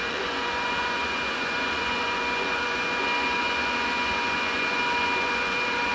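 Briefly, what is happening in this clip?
Glowforge Plus laser cutter's cooling fans running together with an external exhaust fan: a steady fan noise carrying a high whine at several fixed pitches. Most of the noise comes from the cooling fans inside the Glowforge.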